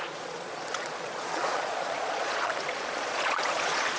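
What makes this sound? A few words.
water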